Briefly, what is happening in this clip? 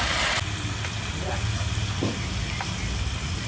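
Pork slices sizzling in hot oil on a grill pan, a steady frying hiss over a low rumble.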